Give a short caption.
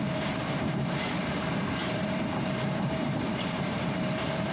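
Moskva-2020 metro train running through a tunnel, heard inside the car: a steady rumble of wheels on rails, with a faint high hum that fades in and out.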